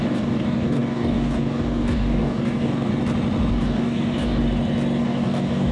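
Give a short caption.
16 hp Briggs & Stratton engine of a Toro Proline walk-behind mower running steadily, loud and close.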